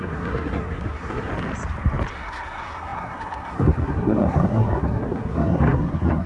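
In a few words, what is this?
wind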